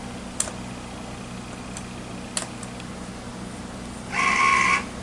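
A low steady hum with a few faint clicks, then a brief motor whir a little past halfway through: the Metrohm 716 DMS Titrino's burette drive dosing a small increment of titrant near the end point.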